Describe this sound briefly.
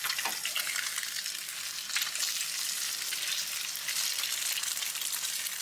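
Eggs frying in hot oil in a nonstick wok: a dense, crackling sizzle.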